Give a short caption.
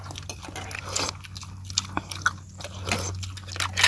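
People chewing and biting into chicken, close to the microphone, with scattered sharp clicks.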